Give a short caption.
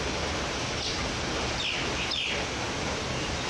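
Steady hiss of rain falling, with a bird giving a few short, falling chirps over it.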